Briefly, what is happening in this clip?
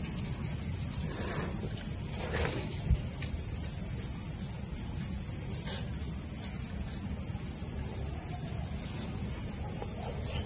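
Steady, high-pitched insect chorus, crickets or similar, running unbroken.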